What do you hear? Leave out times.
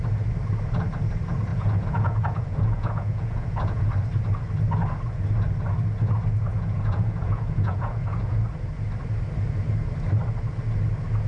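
A vehicle driving along a gravel dirt road: a steady low engine drone, with stones crunching and the body rattling over the rough surface.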